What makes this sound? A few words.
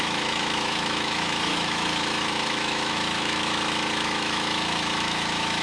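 mini bike engine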